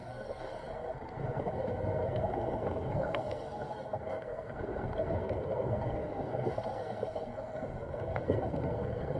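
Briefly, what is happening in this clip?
Underwater sound inside an action camera's waterproof housing: a steady muffled hum.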